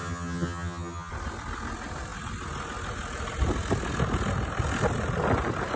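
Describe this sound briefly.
Toyota LandCruiser engine running at idle, a steady low note with louder, uneven stretches now and then.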